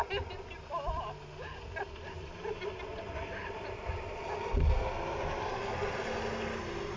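Jet ski engines on open water, one running slowly while another passes at speed, with a sudden low thump about four and a half seconds in.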